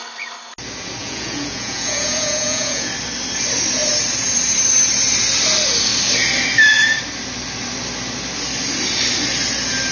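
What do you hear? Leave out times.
Grizzly G0555 14-inch bandsaw running and cutting a thick wood block: a steady machine hum with a blade whine.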